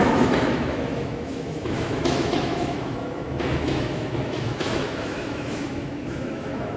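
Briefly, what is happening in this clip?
Chalk writing on a blackboard: faint, scattered strokes and taps of the chalk against the board.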